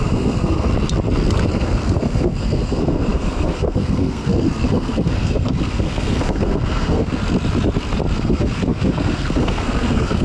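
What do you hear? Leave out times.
Mountain bike ridden fast over a dirt trail: steady wind rush on the helmet camera's microphone mixed with constant rattling and clattering of the bike over roots and rocks.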